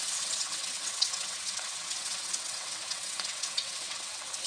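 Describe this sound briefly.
Lentil-and-onion fritter (piaju) batter deep-frying in hot oil, a continuous crackling sizzle. It swells several times as more flattened portions of batter are dropped into the oil.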